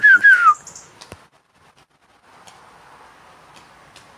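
The end of a quick run of short, clear whistled notes, each sliding downward, about four or five a second, stopping under a second in. After that only a faint even hiss of background.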